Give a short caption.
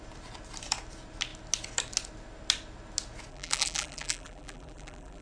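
Clear plastic clamshell pack being pried open by hand to free a laptop memory module.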